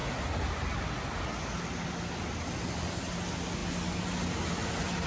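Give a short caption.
City street traffic noise: a steady wash of vehicles.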